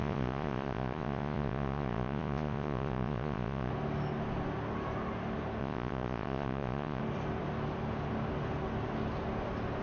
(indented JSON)
{
  "title": "Téléphérique de la Bastille, Grenoble, France - Moteur téléphérique",
  "date": "2022-09-11 16:02:00",
  "description": "Gare du téléphérique de la Bastille le moteur au cours de la montée des cabines, les bruits de la circulation, les voix dans la file d'attente.",
  "latitude": "45.19",
  "longitude": "5.73",
  "altitude": "217",
  "timezone": "Europe/Paris"
}